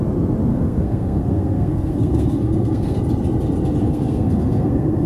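A steady low rumbling drone, with a few faint ticks in the middle.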